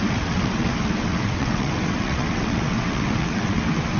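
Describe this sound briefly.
Steady rushing of a nearby waterfall: an even, unbroken noise.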